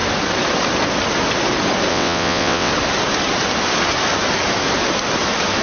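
Tsunami floodwater rushing and churning as it sweeps wrecked houses and debris along: a loud, steady rush of water.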